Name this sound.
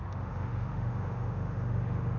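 drone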